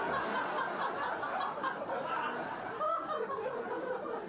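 Canned laugh track: a recorded audience laughing and chuckling together, cued just before by the host.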